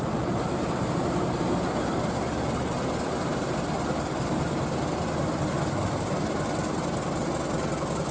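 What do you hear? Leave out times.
CC 201 diesel-electric locomotive running as it moves slowly past.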